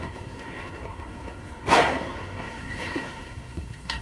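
Steam iron pressing the seams of a cotton mask flat: soft sliding and rustling of the iron and fabric, with one short, loud burst of noise about two seconds in.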